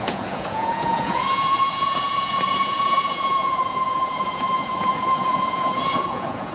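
Miniature steam locomotive's whistle blowing one long blast of about five seconds, its pitch rising slightly as it opens and then holding steady. Underneath it, the carriage wheels rumble and rattle along the track.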